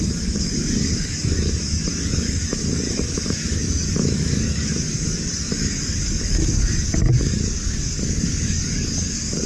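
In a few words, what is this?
cat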